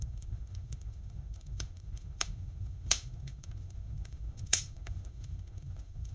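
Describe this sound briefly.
Wood fire crackling: irregular sharp pops and snaps over a steady low rumble.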